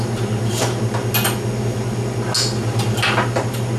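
Light, irregular clicks and ticks from a floor leg-exercise machine's metal frame and padded tension arm as a hamstring curl is worked, over a steady low hum.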